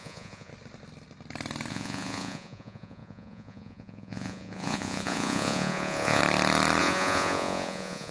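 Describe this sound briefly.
Go-kart powered by a Dnepr MT10-36 650 cc four-stroke flat-twin motorcycle engine, revving up and easing off over and over in surges, its pitch climbing with each burst of throttle.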